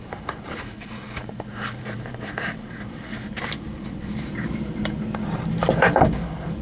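Hands working a wooden-link watch free of its cardboard presentation box: faint rubbing and scattered small clicks of the wooden links and box. A couple of louder short squeaks come about five and a half seconds in.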